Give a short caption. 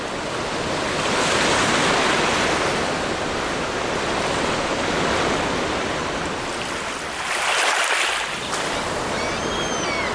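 Ocean waves lapping on a shore.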